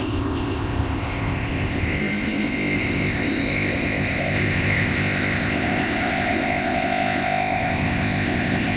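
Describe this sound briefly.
EmiControls MFT35-H firefighting turbine (a fan-driven water-mist cannon) spinning up and spraying.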